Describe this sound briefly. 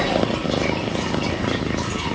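Tabby kitten purring steadily.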